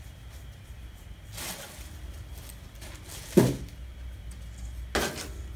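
A wooden craft board being handled on a paper-covered table: a single dull thump about three and a half seconds in as it is set down, with brief rustles shortly before and after, over a low steady hum.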